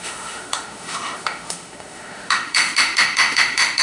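Light clinks and taps of kitchen utensils and dishes. About two and a half seconds in, they give way to a quick, even run of scraping strokes, about six a second.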